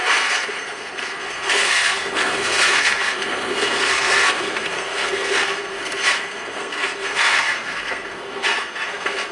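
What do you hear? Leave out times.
Typhoon winds and driving rain gusting, with a steady low whistle running under the rushing noise.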